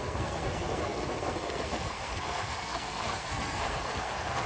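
Surf breaking and washing over shore rocks in a steady rush, with wind buffeting the microphone as a low rumble.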